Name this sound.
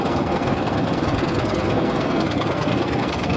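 diesel locomotive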